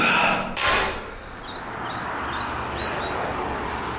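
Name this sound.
whoosh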